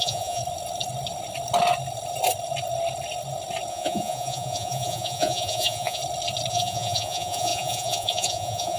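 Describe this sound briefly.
Breaded pili deep-frying in hot oil in a wok: a steady sizzle with many scattered sharp pops and crackles, over a steady hum.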